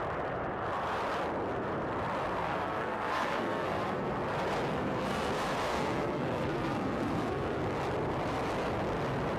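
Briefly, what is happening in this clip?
Jet engines of a formation of F-16 Fighting Falcon fighters roaring continuously during takeoff and climb-out, with a wavering, swirling quality.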